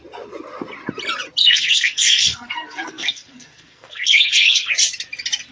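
A flock of budgerigars chattering and chirping, with two loud bursts of busy chirps, about one and a half seconds in and again about four seconds in.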